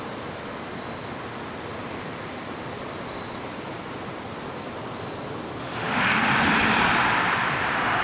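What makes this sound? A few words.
outdoor ambience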